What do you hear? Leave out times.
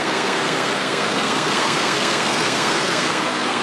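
Pit bike engines (125 cc and 140 cc) running at speed on the road, heavily mixed with wind noise on the microphone.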